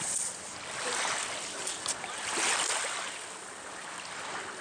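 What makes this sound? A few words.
sea waves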